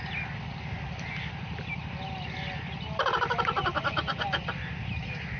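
Rural outdoor ambience: a steady low rumble with faint bird chirps. About two and a half seconds in, a loud rapid rattle of about ten pulses a second fades away over a second and a half.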